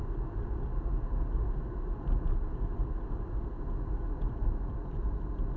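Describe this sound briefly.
Car engine and tyre road noise heard from inside the cabin as the car pulls away from the intersection and drives on, growing gradually louder as it gathers speed.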